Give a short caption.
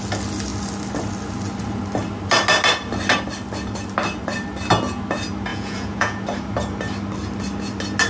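Turkey breast strips with garlic and ginger sizzling in hot oil in a frying pan as they are browned, a wooden spoon scraping and tapping through them.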